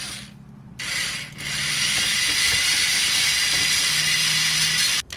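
Corded electric drill boring into a stucco wall: a few short bursts at first, then running steadily under load. It cuts out abruptly for an instant near the end and starts again.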